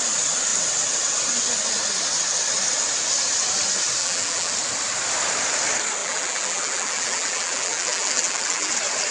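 Shallow, rocky river running in rapids, water rushing steadily over stones and boulders. The high hiss drops a little about five and a half seconds in.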